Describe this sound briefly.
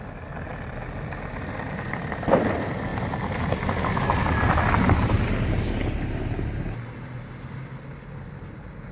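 A car drives past on a snow-covered street.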